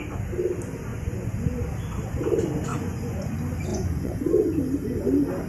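Domestic fancy pigeons cooing in their loft: a string of low coos about a second apart.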